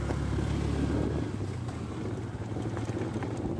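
Motorcycle engine running steadily while riding along a rough road, with wind buffeting the microphone.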